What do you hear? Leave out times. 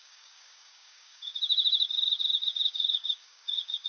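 Field cricket singing.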